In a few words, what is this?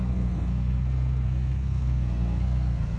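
truck engine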